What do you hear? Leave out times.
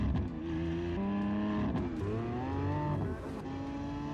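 Lamborghini Aventador S's V12 engine accelerating hard through the gears: the pitch climbs steadily, drops at each quick upshift and climbs again, several times over.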